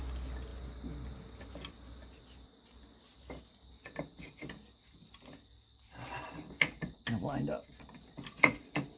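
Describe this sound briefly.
Scattered metallic clicks, knocks and scrapes as a CV axle is pushed and twisted by hand to seat it in the housing.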